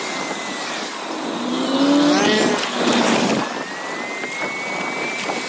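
Sped-up ambient sound of a bicycle ride: a steady rush of wind and rolling noise, with a thin high whine and a few brief, chirpy sliding sounds about one and a half to two and a half seconds in.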